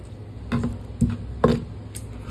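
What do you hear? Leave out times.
Stone pestle (ulekan) crushing and grinding fresh chillies, tomatoes and shallots in a clay mortar (cobek) to make sambal: wet squishing and rubbing with frequent light knocks of stone on clay.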